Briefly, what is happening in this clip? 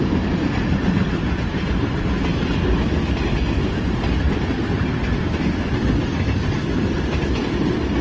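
Freight train cars rolling past at a decent speed: steel wheels on the rails make a steady rumble.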